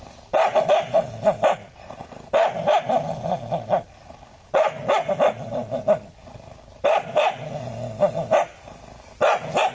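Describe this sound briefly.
Stray dogs barking at their own reflection in a mirror, taking it for another dog.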